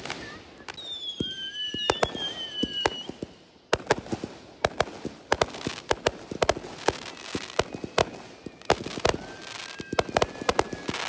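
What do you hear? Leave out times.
Fireworks display: aerial shells and multi-shot cakes going off. A few separate bangs and two short falling whistles come first.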